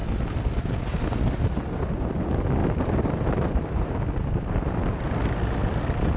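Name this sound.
go-kart engine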